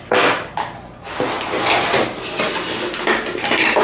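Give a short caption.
Wooden toy fish being picked out of a clear plastic packaging tray and set down, with irregular clacks and knocks of wood against plastic and the table throughout.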